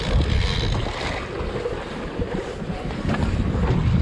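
Wind buffeting the microphone as a low rumble, with sea water sloshing against the boat's hull.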